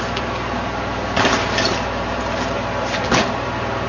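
Handling noise of nylon pouches being moved about by hand: a short rustle about a second in and a sharp click about three seconds in, over a steady low hum.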